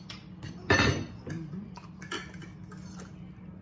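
Metal forks and a steak knife clinking and scraping on ceramic dinner plates while eating, in scattered short clicks, with one louder knock about a second in. A steady low hum runs underneath.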